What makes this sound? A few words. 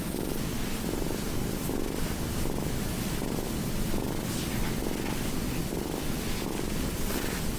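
kitten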